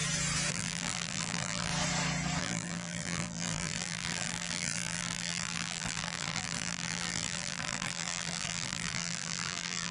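Pressure washer spraying foam: a steady hiss of spray over a constant motor hum.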